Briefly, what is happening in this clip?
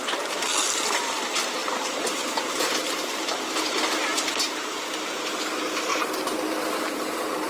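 Churning water from a cargo ship's propeller wash, with many sharp cracks and creaks as small motorboats are crushed between the ship's hull and the pier.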